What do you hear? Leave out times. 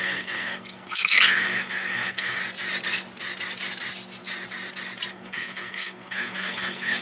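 Aerosol spray can worked with a trigger handle, giving many short hissing bursts of spray in quick succession.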